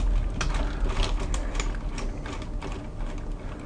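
Plastic LEGO Technic parts clicking and rattling as the telescopic boom of a LEGO Technic 42097 Compact Crawler Crane is pulled out by hand, its ratchet released so the boom slides freely. The clicks come thick in the first two seconds and thin out after.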